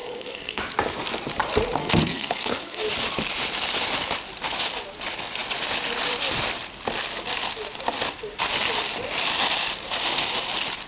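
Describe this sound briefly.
Cardboard box packaging being handled, with scattered scrapes and knocks.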